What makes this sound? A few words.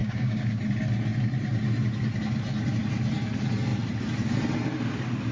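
car engine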